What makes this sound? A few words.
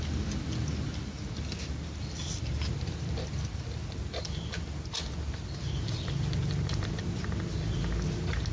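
kittens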